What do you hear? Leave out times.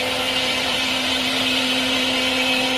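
CNC router spindle running steadily with a high whine and a loud rushing noise as the gantry carries it across an MDF spoilboard, surfacing (levelling) the board.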